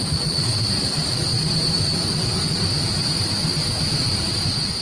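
Insects droning steadily at one high pitch, over an uneven low rumbling noise.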